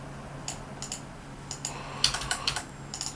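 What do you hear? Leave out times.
Computer keyboard keys and mouse buttons clicking faintly in scattered taps.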